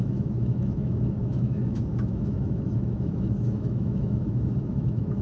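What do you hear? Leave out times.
Steady low drone of an airliner cabin in flight: jet engine and airflow noise heard from a window seat as the plane descends towards landing.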